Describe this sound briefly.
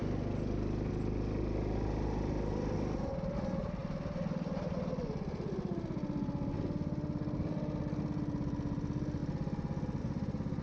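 Go-kart engine running under throttle, its pitch rising and falling as the kart speeds up and lifts off.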